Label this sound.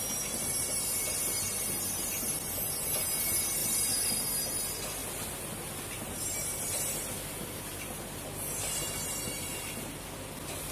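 filling machine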